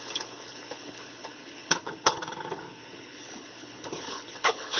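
Cornflour slurry poured from a bowl into a hot pan of onion and capsicum: a faint hiss, with a few sharp clinks of crockery and utensils against the pan, two about two seconds in and two more near the end.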